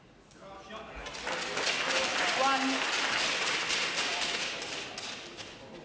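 Snooker crowd cheering and applauding with scattered shouts, rising about half a second in and fading slowly toward the end, in reaction to a red being potted.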